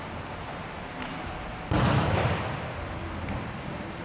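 A volleyball is struck hard in a spike: one loud smack a little under two seconds in, ringing on briefly in the echoing hall.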